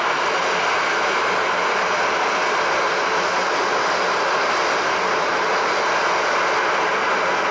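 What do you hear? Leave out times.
Boeing 737 airliner's jet engines running loud and close. The sound holds steady.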